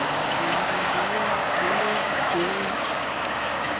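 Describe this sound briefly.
Steady outdoor rushing noise, loudest early on and slowly easing.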